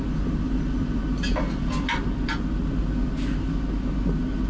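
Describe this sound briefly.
Siemens Combino tram running, heard from the driver's cab: a steady low rumble with scattered sharp clicks and knocks.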